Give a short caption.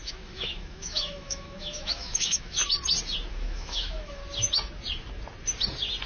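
European goldfinch twittering: clusters of quick, high chirps in two bouts.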